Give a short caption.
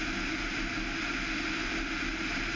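Van's RV-7's 200 hp Lycoming IO-360 four-cylinder engine and propeller droning steadily in cruise flight, with no change in power.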